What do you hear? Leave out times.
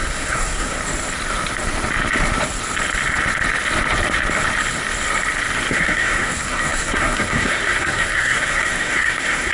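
Mountain bike rolling along a dirt trail: low rumble with frequent small bumps and rattles from the ground, under a steady high-pitched buzz.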